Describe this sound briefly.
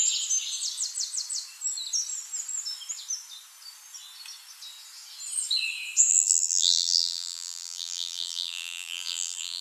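Songbird singing.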